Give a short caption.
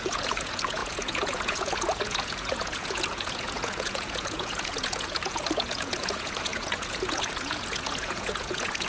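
Steady sound of running water, like a flowing stream, full of small splashes and crackles.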